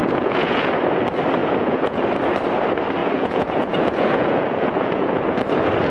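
Fireworks and firecrackers going off continuously: a dense, unbroken crackle of many overlapping bangs and pops.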